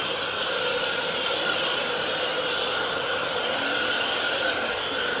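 Self-service car wash foam lance spraying foam onto a car under pressure: a steady hiss of the spray over the hum of the wash's pump.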